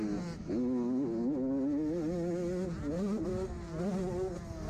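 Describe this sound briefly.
Two-stroke 85 cc motocross bike engine, heard up close from the rider's helmet, revving hard and dropping back over and over, its pitch rising and falling through the whole stretch.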